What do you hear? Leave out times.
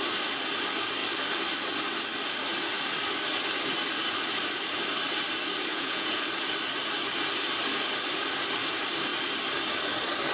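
Small AMT model gas turbine jet engine (about 45 lb thrust) running on a test bench: a steady loud roar with a high whine on top.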